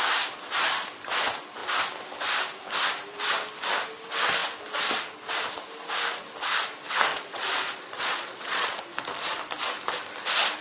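A cloth rubbing back and forth over a leather jacket sleeve in quick, even strokes, about two a second, wiping away the cleaner and the dirt it has lifted.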